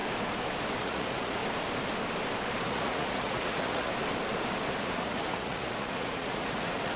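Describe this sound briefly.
Whitewater rapids rushing steadily.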